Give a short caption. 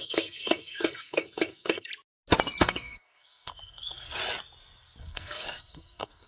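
Miniature bricks clinking and tapping as they are handled and set in mortar, in short separate bursts.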